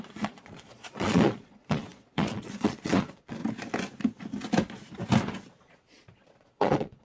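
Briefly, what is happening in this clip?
Irregular thuds of a claw hammer striking a large cardboard box, breaking in its perforated push-in opening, about a dozen blows.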